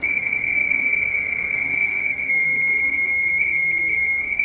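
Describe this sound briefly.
Amateur radio RTTY signal from an Icom IC-7600 transceiver.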